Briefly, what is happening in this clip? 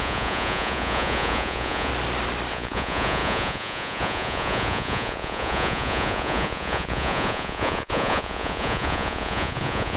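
Wind rush on the onboard camera's microphone mixed with the buzz of the UMX Radian's electric motor and propeller.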